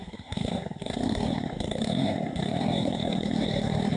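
Coolster 110 pit bike's small single-cylinder four-stroke engine labouring through mud and shallow water: it sputters unevenly for about the first second, then is revved up and down several times.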